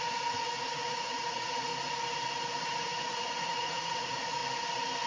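Metal lathe running with a steady whine while a stubby drill in the tailstock chuck starts a hole in a small metal bush turning in the collet chuck.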